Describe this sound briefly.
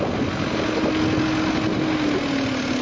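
Skid steer loader's engine and hydrostatic drive running steadily while the machine drives, turns and works its bucket.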